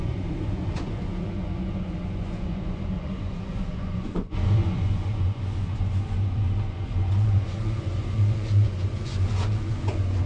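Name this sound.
rumble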